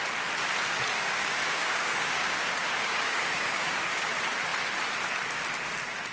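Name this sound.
audience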